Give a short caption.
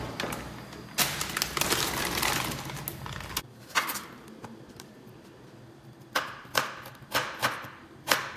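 Kitchen knife chopping green bell pepper and red onion on a hard cutting board.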